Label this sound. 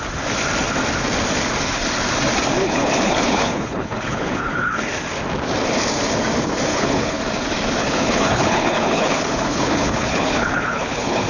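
wind noise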